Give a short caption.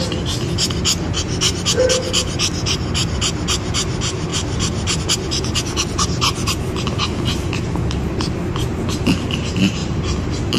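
Pomeranian panting in quick, regular breaths while it plays.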